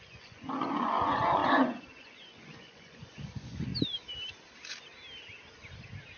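An African elephant calls once, a loud, rough blast lasting about a second and a half, starting about half a second in. A bird gives a short falling whistle twice, near the start and again about four seconds in.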